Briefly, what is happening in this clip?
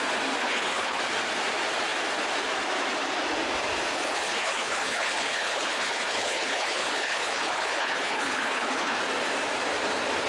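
Container freight wagons rolling past close by, a loud, steady noise of steel wheels running on the rails.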